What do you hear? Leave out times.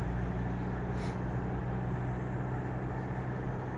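Car cabin noise while driving at speed: a steady engine drone over road and tyre rumble.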